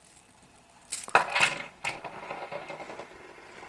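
A round metal-rimmed fidget spinner clinks and clicks against a tabletop as it is set down, with the sharpest knock about a second in. It then spins with a faint steady whir on its bearing.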